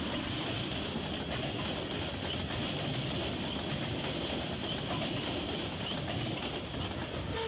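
Freight train cars rolling past, with steel wheels clattering over rail joints and the diamond crossing in a steady clickety-clack. The sound fades near the end as the last car goes by.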